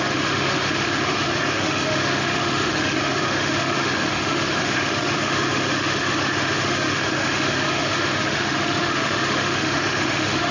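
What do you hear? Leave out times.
A C-47's Pratt & Whitney R-1830 fourteen-cylinder radial engine idling steadily without its cowling, on a warm-up run after its first start of the season.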